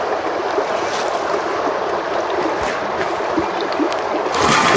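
Shallow creek water flowing with a steady rushing noise. Near the end comes one brief, louder noisy burst.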